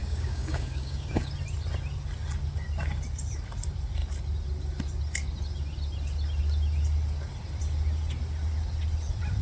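Outdoor ambience: a steady low rumble with faint, repeated bird calls and a few light clicks.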